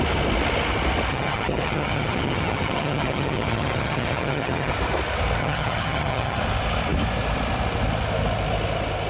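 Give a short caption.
Yanmar EF725T 72 hp tractor's diesel engine running steadily as it works the field pulling a 2.2 m plow, with scattered irregular knocks.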